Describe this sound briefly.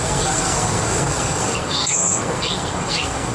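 Many short, high-pitched chirping calls in quick, irregular succession, over a low steady hiss.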